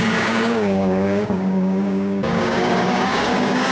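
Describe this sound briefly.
Audi RS3 TCR race car's turbocharged four-cylinder engine under hard acceleration, the engine note rising and falling as it shifts gears and lifts off for corners.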